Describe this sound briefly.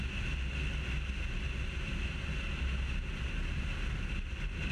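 Holden VY Commodore with its Ecotec V6 running at racing speed, heard as a steady low rumble of engine, tyres and wind through a camera mounted low on the car.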